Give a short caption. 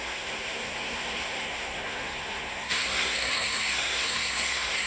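Angle grinder with a wire cup brush scrubbing the bark and surface of an old tree trunk: a steady motor whine under a harsh scratching hiss, shifting abruptly in tone several times.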